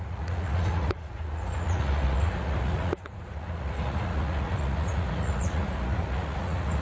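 Low rumble of a Chevrolet Tahoe's V8 engine as the SUV rolls slowly up a driveway and stops, with wind buffeting the microphone. Two sharp clicks come about a half and two and a half seconds in, and faint short high chirps sound above the rumble.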